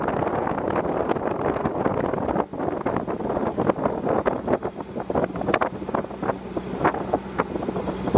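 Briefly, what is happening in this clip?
Armoured military vehicle driving, its engine running with a steady hum that grows louder.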